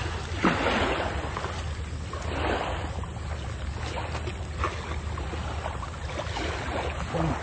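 Sea waves washing ashore, a steady rushing noise that swells and eases every couple of seconds.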